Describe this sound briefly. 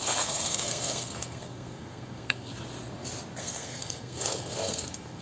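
A spatula scraping under cookies on an aluminium-foil-lined baking tray.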